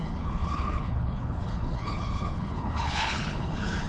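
5-inch FPV freestyle quadcopter's motors and propellers whining in flight, the pitch rising and falling in several swells as the throttle is worked, with a louder rush about three seconds in.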